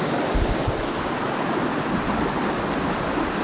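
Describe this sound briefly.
Mountain creek water rushing steadily.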